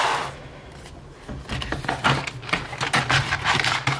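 Plastic binder sleeves and paper rustling as the pages of a ring-bound cash binder are handled and turned: a brief rustle at the start, then a run of small clicks and taps.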